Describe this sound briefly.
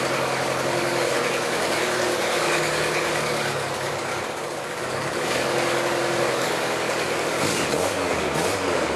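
Chevrolet Corsa 2.0 8-valve engine running just after a start, its revs rising and falling several times. The exhaust blows loudly at a loose manifold whose two lower studs were left untightened, so it sounds as if it were running open.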